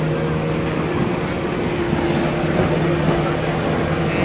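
Speedboat engine running at speed across the lake, a steady drone that holds the same pitch throughout.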